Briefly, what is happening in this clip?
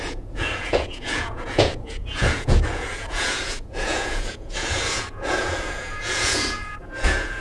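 A man panting and gasping in quick, repeated breaths during a set of Navy SEAL burpees, with a few thuds as he lands on the floor.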